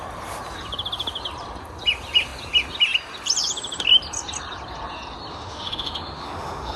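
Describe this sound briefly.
Songbirds chirping and singing, many short calls and trills one after another, over faint steady outdoor background noise.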